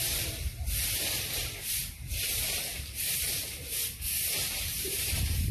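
A broom sweeping the ground in rhythmic scratchy strokes, about one and a half strokes a second. A low rumble rises near the end.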